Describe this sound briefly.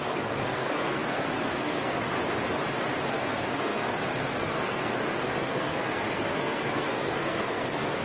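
Heavy typhoon rain pouring steadily onto foliage and a flooded, muddy yard: a loud, even hiss with no letup.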